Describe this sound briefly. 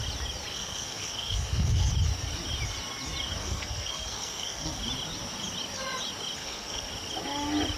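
Steady shrill chorus of insects in two high pitches.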